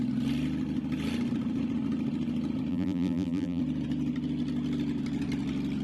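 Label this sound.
truck engine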